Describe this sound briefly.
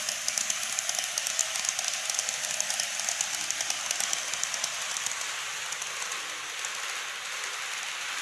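Model electric trains (JR Kyushu 813 series and 787 series models) running on model track.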